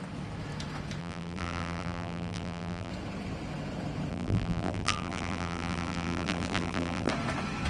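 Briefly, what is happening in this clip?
An engine idling steadily, with a few clicks and knocks over it.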